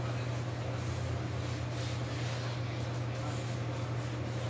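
Hand scrubbing of a tiled kitchen floor, an uneven rubbing that is busiest about one and a half seconds in, over a steady low hum.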